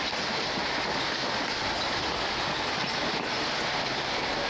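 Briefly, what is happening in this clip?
Passenger train running along the track, heard loud from an open carriage window: a steady rattle and rush of the wheels on the rails with frequent small clicks.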